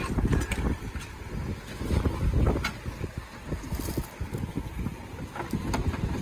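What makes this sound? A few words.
wind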